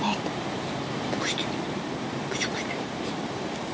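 Three short, breathy puffs about a second apart over a steady background hiss.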